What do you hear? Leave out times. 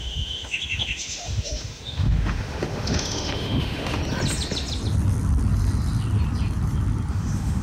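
Outdoor ambience: birds chirping now and then over a steady low rumble.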